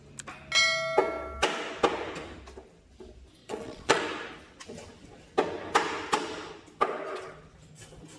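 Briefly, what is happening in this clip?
A heavy cleaver chopping through fish heads and bones onto a wooden cutting board.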